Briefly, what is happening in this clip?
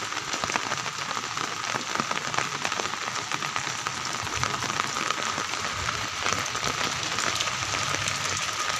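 Steady rain falling on a wet concrete rooftop and its surroundings, an even dense hiss that does not let up.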